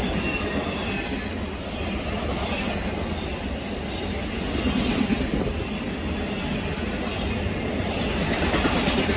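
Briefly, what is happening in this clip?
Norfolk Southern intermodal freight train's container well cars rolling past at speed.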